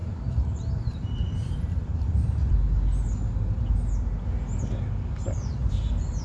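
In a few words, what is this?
bird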